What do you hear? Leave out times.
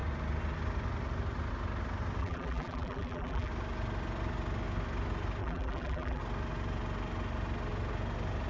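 Ford 7740 tractor's diesel engine running steadily up close.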